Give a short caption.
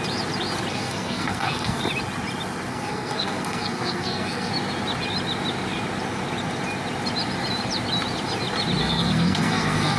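Clusters of short, high chirps: the bird-like twittering of an African wild dog pack.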